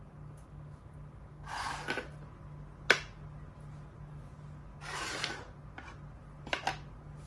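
Plastic makruk (Thai chess) pieces moved on the board, twice: a brief rubbing as each piece is slid or picked up, then sharp clicks as it is set down, the loudest click about two and a half seconds in and a double click near the end. A steady low hum runs underneath.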